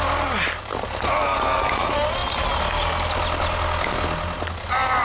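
Tractor engine running with a steady low rumble, with a wavering high-pitched call heard twice over it, about a second in and near the end.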